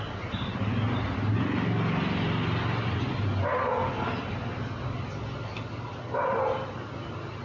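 A low, steady engine rumble from a passing motor vehicle, easing off after the middle, with a dog barking twice, about three and a half and six and a half seconds in.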